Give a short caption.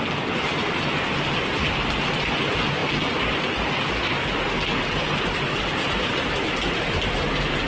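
Heavy rain pouring steadily, an even hiss with no pauses.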